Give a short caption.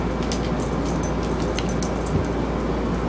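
Siberian husky's claws clicking on a tile floor, with light metallic jingling, as it moves about with a plush toy.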